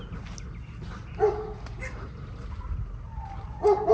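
Dog whining: one short whine about one and a half seconds in, then a quick run of short whines near the end, the dog worked up at a fox nearby.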